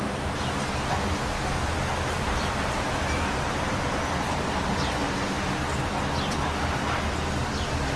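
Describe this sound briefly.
Manhattan street traffic.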